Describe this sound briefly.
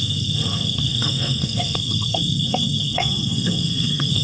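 Steady high-pitched chorus of night insects, with scattered light clicks and scrapes of a rice paddle and scoop on a cooking pot and plates as rice is served.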